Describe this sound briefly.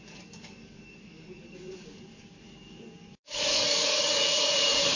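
Cordless drill boring through galvanized steel trunking sheet. It runs in three spells.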